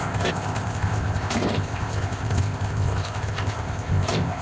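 Coconut milk boiling in a stainless steel pot over a steady low hum, with a few short plops and taps as cubes of sweet potato are dropped in by hand.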